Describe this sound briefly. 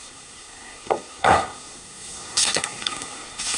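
Handling noises: short clicks and knocks.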